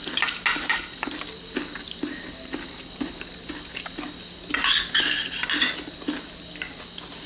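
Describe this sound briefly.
Spoons and forks clinking and scraping against ceramic bowls as two people eat, in short irregular clicks. Behind them runs a steady high-pitched drone of insects.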